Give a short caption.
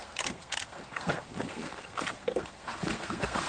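A dog swimming and splashing through lake water, with sloshing and splashing throughout.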